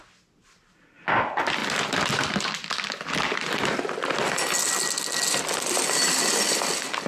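Dry grains scooped with a glass and poured, a dense rattle of many small grains that starts about a second in.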